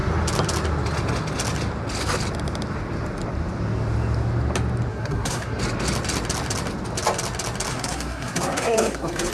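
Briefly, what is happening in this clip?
Busy street ambience: steady traffic noise with indistinct voices and scattered sharp clicks.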